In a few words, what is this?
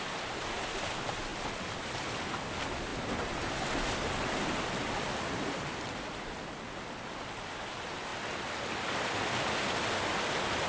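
ocean waves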